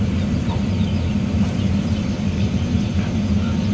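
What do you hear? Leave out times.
Steady low mechanical hum, with faint high-pitched bird chirps scattered over it.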